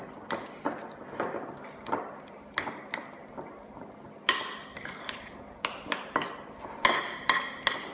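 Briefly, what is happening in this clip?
Metal spoon stirring wet arepa dough in a ceramic bowl, clinking and scraping against the bowl in irregular strokes.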